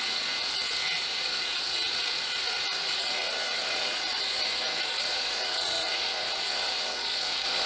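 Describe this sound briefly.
Compact DeWalt Atomic 1/2-inch cordless impact wrench hammering steadily on its high setting as it drives a 7-inch lag bolt into a timber beam. The bolt runs into a knot in the wood, and the wrench struggles to sink it.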